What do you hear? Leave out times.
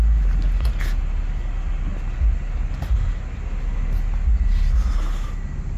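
Low, uneven wind rumble and handling noise on a hand-held phone microphone, with scattered light clicks and footfalls on pavement as it is carried along the vehicle.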